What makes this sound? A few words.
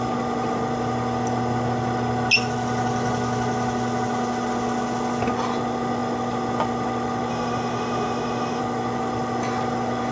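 drill press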